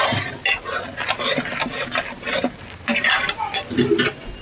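A steel ladle stirs and scrapes thick melted jaggery around a metal kadhai, giving irregular scrapes and clinks of metal on metal.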